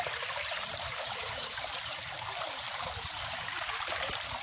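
Muddy runoff water rushing and splashing down a rocky dirt slope in a steady, even flow, a little fainter near the end.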